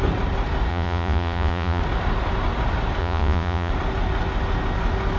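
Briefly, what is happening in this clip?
Flatbed tow truck's engine idling steadily with a constant low hum.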